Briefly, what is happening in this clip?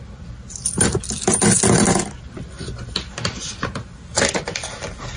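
Loose coins dropped by hand into a fabric zippered pouch already full of change, clinking against the coins inside in a series of separate handfuls.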